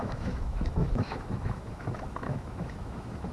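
Oars knocking and splashing irregularly as a small folding wooden rowing dinghy is rowed, over a steady low rumble.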